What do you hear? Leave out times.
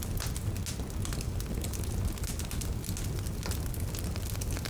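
Wood fire burning: a steady low rush of flame under frequent, irregular crackles.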